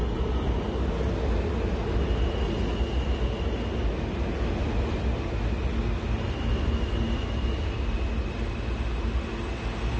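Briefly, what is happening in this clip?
New York City subway train rumbling through the station.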